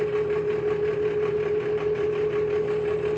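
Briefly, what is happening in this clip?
An LG washer-dryer combo with its top panel off running its cycle.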